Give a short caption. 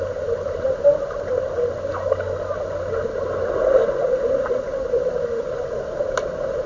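Muffled underwater pool noise heard through a submerged camera: a steady dull churning from swimmers' fins kicking in the water, with a low hum.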